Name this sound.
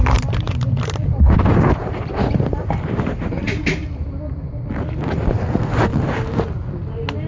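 plastic packaging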